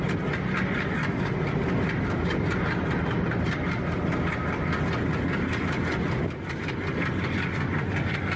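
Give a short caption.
Passenger train running at speed, heard from the coach.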